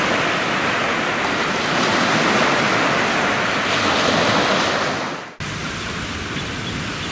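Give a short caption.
Sea surf washing in with wind on the microphone.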